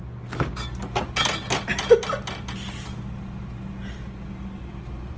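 Refrigerator door being pulled open: a quick run of clicks and knocks lasting about two seconds, starting about half a second in, with a short squeak in the middle, over a steady low hum.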